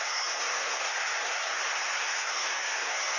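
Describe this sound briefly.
Small mountain stream running over stones: a steady, even rush of water, with a couple of faint brief clicks.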